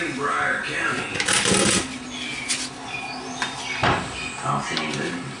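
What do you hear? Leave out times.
Saucepan and lid handled on a kitchen counter and stovetop.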